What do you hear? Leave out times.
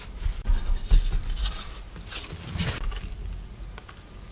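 A quick run of light clicks and taps.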